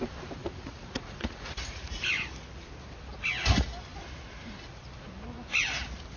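An animal calling three times, short high calls that each slide down in pitch, with faint clicks and a sharp knock at the second call.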